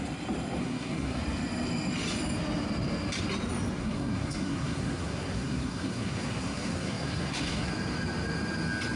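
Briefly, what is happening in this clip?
London Underground Northern line 1995 Stock train running into the platform and slowing.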